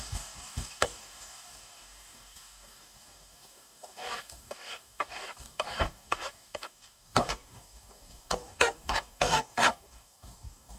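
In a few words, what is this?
kitchen utensil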